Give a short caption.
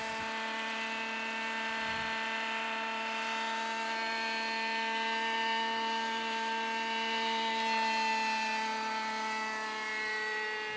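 Petrol-engined radio-controlled model helicopter, a Vario scale Robinson R22, in flight: a steady whine of engine and rotors holding one pitch.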